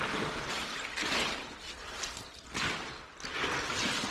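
Water pouring and splashing in several swells: cooked spanner crabs are being lifted out of a pot of boiling water in a wire strainer ladle, with water streaming back off it, and dropped into an icy brine slurry.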